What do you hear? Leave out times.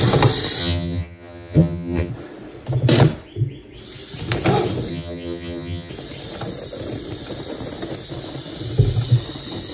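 Kitchen tap water running and splashing onto wet clothes in a stainless-steel sink.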